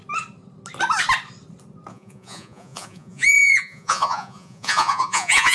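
A girl's short, piercing high-pitched shriek a little past halfway, the loudest sound here. Girls laughing and squealing excitedly toward the end, with a few brief vocal sounds earlier.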